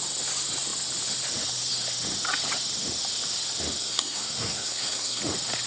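Steady high-pitched insect chorus, with scattered soft thumps and a single sharp click about four seconds in.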